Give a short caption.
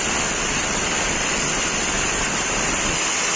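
Hammer drill boring into solid concrete, running steadily under load the whole time.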